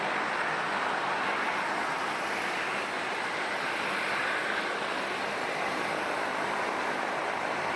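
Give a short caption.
Turboprop engines and propellers of a Bombardier Dash 8-300 (Pratt & Whitney Canada PW123) running steadily as the aircraft taxis along the runway: an even rushing hiss with a faint low drone underneath.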